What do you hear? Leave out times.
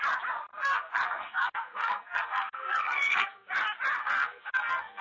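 A team of sled dogs in harness barking and yelping excitedly, many dogs at once without a pause.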